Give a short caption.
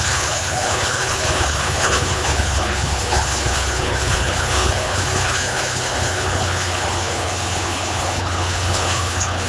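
Electric random orbital sander with 80-grit paper running against dry arbutus wood.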